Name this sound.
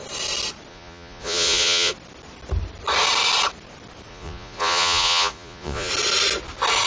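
barn owl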